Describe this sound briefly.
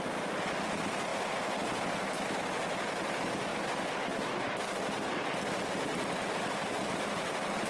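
Automatic fire from many machine guns on a firing line at once, the bursts overlapping into a loud, steady, unbroken din with no single shot standing out.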